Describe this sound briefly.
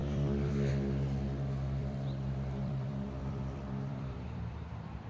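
A large road vehicle's engine running steadily close by.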